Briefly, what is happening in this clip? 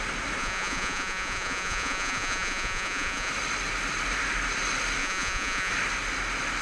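Steady rush of wind over a motorcycle-mounted camera at cruising speed, with the bike's engine running underneath.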